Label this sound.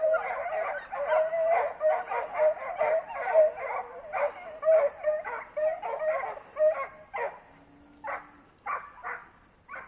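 canine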